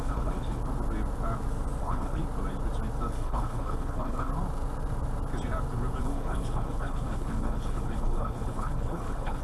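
Lorry's diesel engine idling steadily, heard inside the cab, with faint radio speech underneath.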